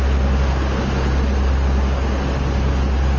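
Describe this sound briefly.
Motorboat engine running steadily with the boat under way, a low drone with water rushing in the wake.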